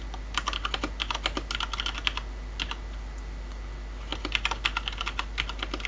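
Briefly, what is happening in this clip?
Touch-typing at about 50 words per minute on a Cherry G80-3000S TKL keyboard with Cherry MX Brown tactile switches, PCB-mounted without a plate, and ABS keycaps. The keystrokes come in quick runs of clacks, broken by a couple of short pauses.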